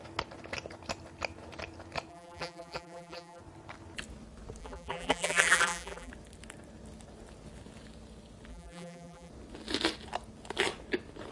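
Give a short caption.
Eating a salt bread roll: chewing with many small crisp crackles.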